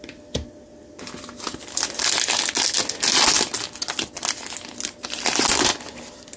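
Foil wrapper of a trading-card pack crinkling as it is handled, from about a second in until about five and a half seconds in, with a few short clicks near the end.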